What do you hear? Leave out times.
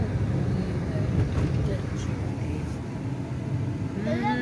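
Steady engine and road noise inside a moving car's cabin.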